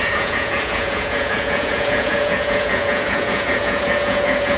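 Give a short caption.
Lionel model train running steadily on its track: a constant motor whine over the fine rattle and clickety-clack of the wheels on the rails.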